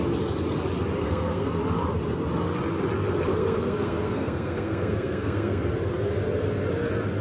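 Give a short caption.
A pack of figure-eight race cars' engines running at race pace, loud and continuous. Several engine notes overlap, their pitches rising and falling as the cars accelerate and lift off.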